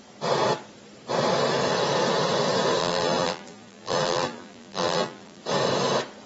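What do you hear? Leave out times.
Stereo FM tuner being stepped through the band: bursts of radio static cut in and out abruptly as it changes frequency, about eight bursts.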